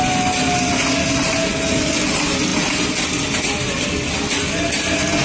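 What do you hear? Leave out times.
Passenger train coaches rolling slowly past, wheels clicking over the rail joints with a steady rumble.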